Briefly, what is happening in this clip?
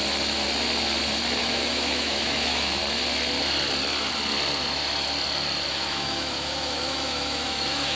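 FLY WING Bell 206 scale RC helicopter running with its rotors spinning, a steady high-pitched whine over a rotor hum whose pitch wavers as the throttle and blades are worked. Its tail rotor has been modified to cut its noise.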